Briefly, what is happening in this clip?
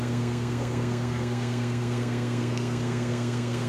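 Steady low electrical hum over a faint hiss, with a few faint ticks.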